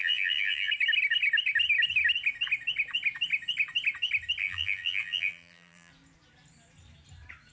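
Caged yellow-vented bulbul (trucukan) singing loudly: a fast, rapid-fire run of repeated sharp chattering notes, about seven or eight a second, that stops abruptly about five and a half seconds in. A couple of faint notes follow near the end.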